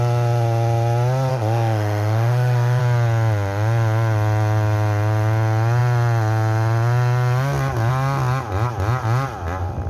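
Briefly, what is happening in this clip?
McCulloch Mac 850 two-stroke chainsaw cutting through a bluegum log at full throttle, its pitch rising and falling under the load.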